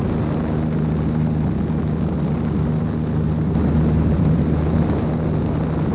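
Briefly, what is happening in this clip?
Aviat A-1C Husky's four-cylinder Lycoming engine and propeller droning steadily in cruise, heard from a camera mounted on the aircraft, with a rush of airflow over it.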